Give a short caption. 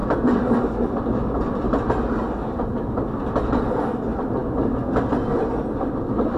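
Diesel freight train rolling past close by, heard from inside a stopped car.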